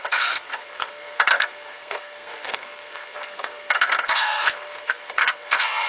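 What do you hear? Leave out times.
Irregular metallic clinks, scrapes and rattles as screws are backed out of the CR-10S Pro 3D printer's sheet-metal cover with a cordless drill-driver and the loose screws and panel are handled.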